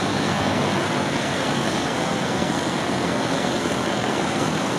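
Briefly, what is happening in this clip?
Twin turboprop engines of a De Havilland Canada Dash 8-300 running at low taxi power, a steady propeller drone with a high turbine whine that wavers now and then as the aircraft moves.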